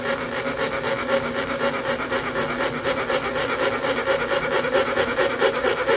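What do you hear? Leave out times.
A rotary tool is running with a length of thin 304 stainless steel tubing spinning in its collet while the tubing is being cut by hand.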